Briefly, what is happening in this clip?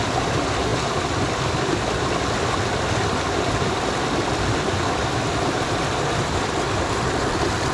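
Steady rush of flowing stream water, an even noise without breaks.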